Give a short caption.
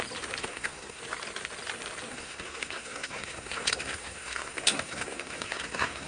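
A pair of donkeys pulling a cart at a walk on a gravel road: a steady crunch of wheels and hooves on gravel, with irregular sharp clicks and clinks from the harness and trace chains.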